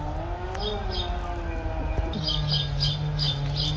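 A small bird chirping: two quick chirps about a second in, then a steady run of about three short chirps a second from the middle on. Under it runs a steady low drone that wavers slightly in pitch.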